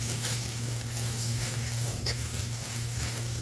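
Spatula stirring a thick chocolate and cherry mixture in a stainless steel bowl: soft scraping with an occasional tick against the metal, over a steady low hum.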